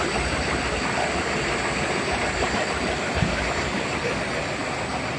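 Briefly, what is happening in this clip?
Bobst Vision Fold folder-gluer running, a steady, even mechanical noise with a faint high whine.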